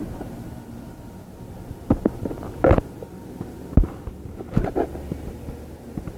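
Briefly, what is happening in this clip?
Handling noise of a phone: irregular knocks, rubs and thumps on the microphone.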